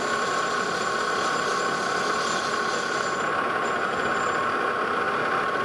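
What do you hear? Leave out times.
Metal lathe running with a steady whine while a carbide turning tool, fed by hand, cuts a 30-degree bevel on a turned metal ring.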